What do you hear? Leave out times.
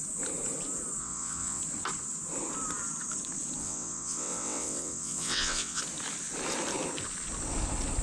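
Steady high-pitched chirring of insects.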